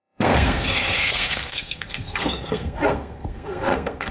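A sudden loud crash with a bright, hissing shattering noise that fades over about a second and a half, then scattered small clicks and clinks.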